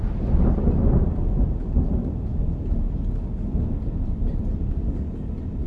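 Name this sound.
thunder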